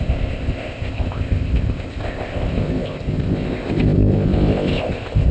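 Wind buffeting the microphone over the wash of river water: a low, steady rumbling noise that grows louder about four seconds in.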